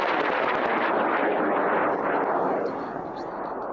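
High-power rocket motor burning after lift-off: a loud, steady rushing noise with crackle through it, fading over the last couple of seconds as the rocket climbs away.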